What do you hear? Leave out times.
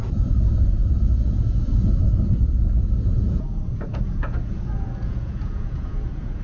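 Low, steady rumble of a KTX-EUM high-speed train running, heard from inside the passenger car.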